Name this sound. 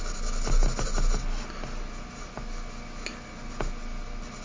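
pencil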